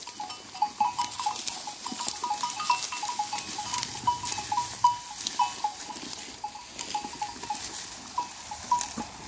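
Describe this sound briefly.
Bells on grazing sheep clinking on and off as the flock moves, over a steady crackle of dry wheat stalks being pushed through and eaten.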